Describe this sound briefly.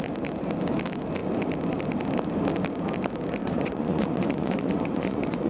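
Steady cabin noise inside an Airbus A320 taxiing: the engines at idle thrust and the rumble of the airframe rolling on the ground, with a faint steady tone. The level stays even, with no spool-up for takeoff.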